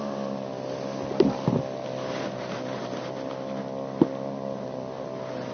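A boat motor running steadily with an even hum. A few short knocks about one and a half seconds in and one sharp click near the middle come from handling the caught fish.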